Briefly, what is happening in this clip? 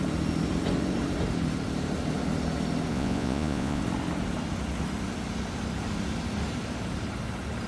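Boxcars of a Canadian Pacific freight train rolling past on the rails.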